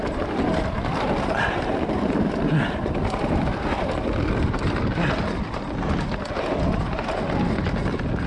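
Electric mountain bike descending a rough singletrack: tyres crunching over dirt and stones, with frequent knocks and rattles from the bike over bumps and a low rumble of wind on the camera microphone.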